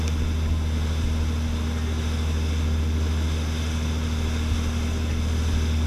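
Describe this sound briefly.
A passenger boat's engine running with a steady low hum, under the rush of water churning along the hull.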